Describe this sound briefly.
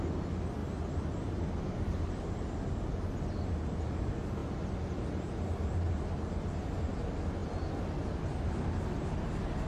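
Steady low engine drone over a constant outdoor background hiss.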